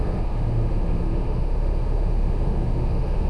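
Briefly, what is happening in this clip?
Truck's diesel engine running steadily at low speed, heard from inside the cab.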